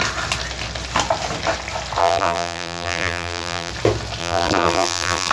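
Chicken in masala frying in a steel pan with a low sizzle, and a metal spoon scraping and clinking against the pan in scattered strokes, loudest about four and a half seconds in.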